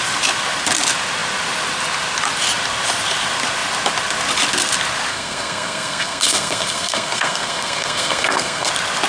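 Small handling noises as wire leads are twisted tight around copper wire at the rim of a thin clear plastic tray: scattered light clicks and crinkles, with sharper clicks about half a second in and several more in the second half.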